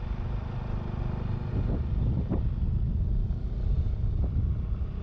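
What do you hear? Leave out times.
Motorcycle engine running steadily under way, with heavy wind rumble on the microphone.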